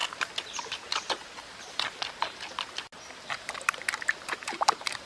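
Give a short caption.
Wooden spoon stirring a thin chili sauce in a shallow clay bowl.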